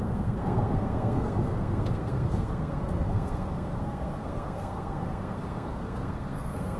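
Running noise inside a JR East E259 series Narita Express carriage: a steady low rumble of wheels on rail, with a faint thin tone coming and going. It eases slightly in the second half.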